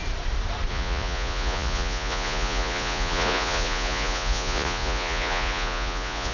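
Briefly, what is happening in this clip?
Steady rush of surf and choppy water mixed with wind on the microphone.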